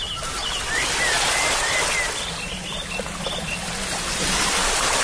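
Beach ambience of ocean waves washing in, the surf swelling about a second in and again near the end, with faint bird chirps.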